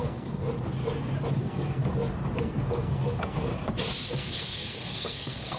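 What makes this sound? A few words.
steam locomotive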